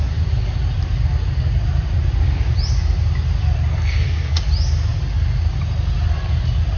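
Outdoor background of a steady low rumble with short, high, rising bird chirps every two to three seconds, and a single sharp click about four seconds in.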